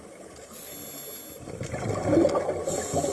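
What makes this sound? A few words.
scuba bubbles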